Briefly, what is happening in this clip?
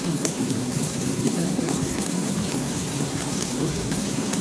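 Balls of mandazi dough deep-frying in hot oil in a pan: a steady sizzle with many small crackles and pops.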